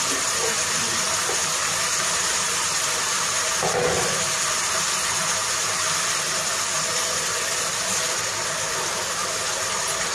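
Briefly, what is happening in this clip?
Onion-tomato masala frying in oil in an aluminium kadhai, a steady sizzle.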